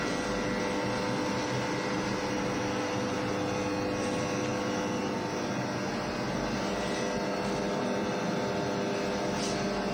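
Steady mechanical hum with several steady tones underneath a noisy whirr, unchanging throughout.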